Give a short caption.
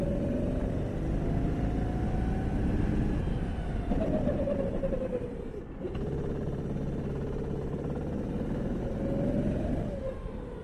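Kart engine running hard while lapping.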